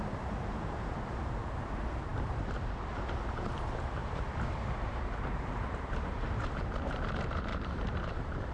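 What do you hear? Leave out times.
Steady low rumble of wind and wheel noise while riding an electric kick scooter over pavement.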